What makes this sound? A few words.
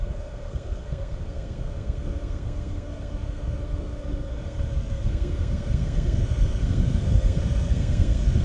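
graphics card fan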